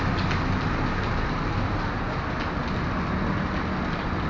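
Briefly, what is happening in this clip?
Large fire at a truck depot burning.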